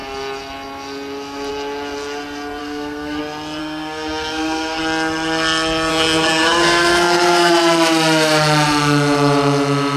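The two DLE 30 gas engines of a large RC twin-engine plane drone in flight. The pitch and loudness rise to a peak about six and a half seconds in as the plane makes a low pass, then the pitch drops as it climbs away. A pulsing low throb runs under the drone near the end.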